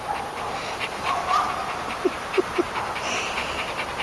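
A black-and-tan dog panting close to the microphone, with a faint whine in the first couple of seconds and three brief sounds in quick succession a little past halfway.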